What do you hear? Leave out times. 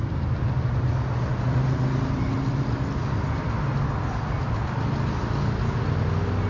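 Passing road traffic.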